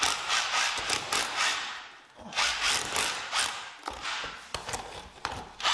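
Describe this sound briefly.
A drill with a long masonry bit bores a series of short holes into a plaster wall in stop-start bursts.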